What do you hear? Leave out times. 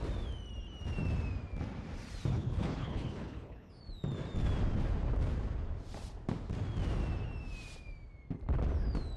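Fireworks going off: repeated bangs and crackling, with several whistling rockets whose whistles fall in pitch.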